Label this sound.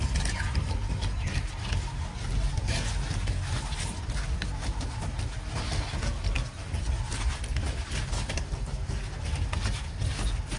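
leaf rustling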